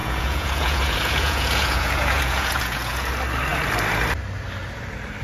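4WD vehicle driving on a snowy mountain track: a steady low engine and road rumble with a hiss of tyre and wind noise, which cuts off suddenly to a quieter sound about two-thirds of the way through.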